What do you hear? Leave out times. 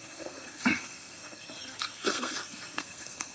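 Someone eating by hand: scattered soft clicks and smacks of chewing and of fingers picking at rice on a banana leaf, with a faint steady high insect drone behind.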